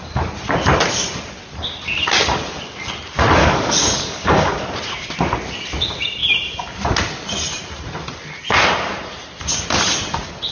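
Muay Thai kicks and punches slapping into boxing gloves and forearms, about ten sharp hits at uneven intervals with a few shuffling footsteps on the ring canvas, in a large echoing gym.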